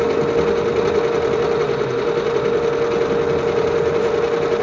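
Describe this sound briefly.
Precision Matthews PM-727 bench milling machine running with a steady hum.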